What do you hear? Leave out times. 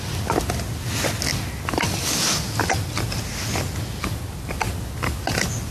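A dog gnawing a bone: irregular sharp cracks and crunches of teeth on bone.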